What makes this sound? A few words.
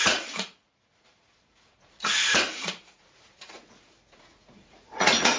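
nail gun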